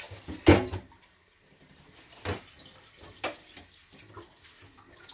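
Kitchen-sink sounds: water running at the tap while a bowl is handled, with one sharp knock about half a second in, the loudest sound, and two lighter clacks after it.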